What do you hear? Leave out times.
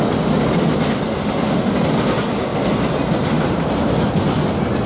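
CSX freight train passing close.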